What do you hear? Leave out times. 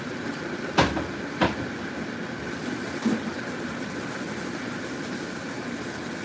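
Pot of broth simmering on a stove under a steady hum, with a few short sharp clicks or pops now and then.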